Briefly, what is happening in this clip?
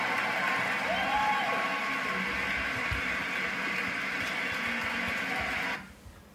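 Audience applause from a video of an award ceremony, played through the room's speakers.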